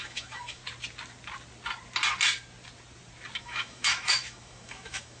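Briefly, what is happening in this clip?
Light metal clicks and clinks of main bearing caps and bolts being handled on a bare Ford 302 V8 cast-iron block.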